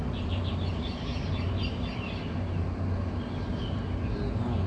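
Birds chirping in short repeated notes over a steady low outdoor rumble.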